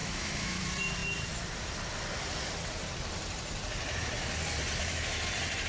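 Mixed street traffic of cars, motorcycles and auto-rickshaws: a steady low rumble of engines and tyres that grows louder over the last second or two as vehicles pass close.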